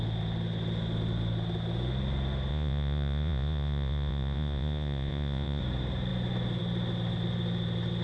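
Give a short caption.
A vehicle engine running steadily at low revs, its pitch stepping up to a new steady note a few times. A steady high whine sits above it.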